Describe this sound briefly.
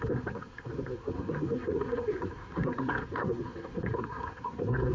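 Kayak paddle strokes splashing in the water, one after another, with water sloshing against the hull.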